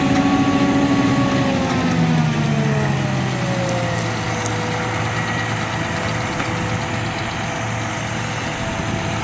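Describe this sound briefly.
John Deere 7750i self-propelled forage harvester chopping maize, with a John Deere tractor pulling a silage wagon running alongside: a loud, steady machine drone made of several tones.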